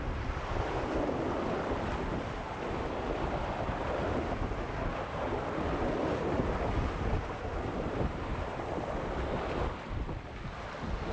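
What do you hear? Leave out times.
Water rushing and splashing along the hull of a sailing yacht making about 8 to 9 knots on a bouncy beam reach, with wind buffeting the microphone.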